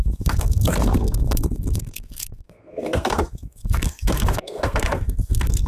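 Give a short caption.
Skateboard rolling and clattering on a plywood quarter pipe: wheel rumble on the wood, with loud knocks and slaps as the board hits the ramp and the rider lands or bails. It comes as a run of short stretches that start and stop abruptly.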